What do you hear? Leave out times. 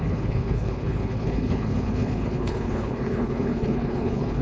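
John Deere tractor's diesel engine running under heavy load, pulling a field cultivator through tillage in a lower gear uphill; a steady, loud drone.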